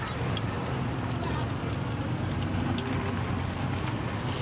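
Hot oil sizzling steadily as battered shrimp and other pieces deep-fry in a pot, with faint scattered crackles. A steady low rumble runs underneath.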